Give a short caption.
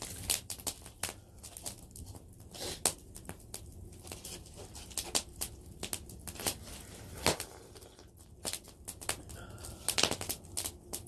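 Open wood fire crackling.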